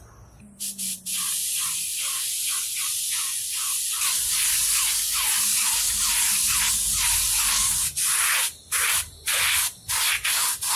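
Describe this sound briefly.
Gravity-feed spray gun spraying paint: a steady hiss of air and paint that stops briefly many times as the trigger is let off.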